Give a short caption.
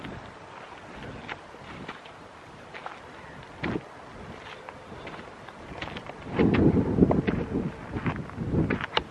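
Footsteps on the dirt and gravel of an old railroad bed, at a steady walking pace.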